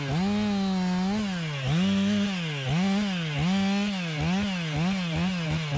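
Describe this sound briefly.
Stihl MS 500i two-stroke chainsaw cutting branches, run at high revs. Its pitch drops under load and picks up again.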